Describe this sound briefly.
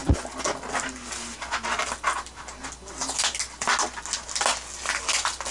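Doll packaging being handled: plastic and cardboard rustling as twist ties are undone, with a few sharp clicks.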